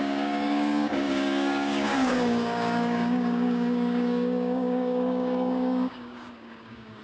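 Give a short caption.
Race-tuned 2-litre 16-valve four-cylinder engine of a 1979 Opel Kadett C hillclimb car revving hard under full throttle. Its pitch climbs again and again and breaks off sharply at each upshift or lift-off, and it grows louder as the car closes in.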